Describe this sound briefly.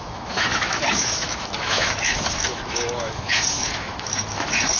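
A Rottweiler barking at the protection helper.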